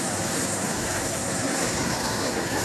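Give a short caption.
Kamdhenu tractor-driven thresher running under load while dry crop plants are fed into it.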